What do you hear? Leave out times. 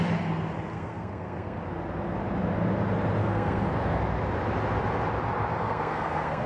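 Diesel semi-trucks pulling dump trailers and passing cars on a highway: engines running and tyre noise that swell and fade with each pass-by, dipping briefly a few times.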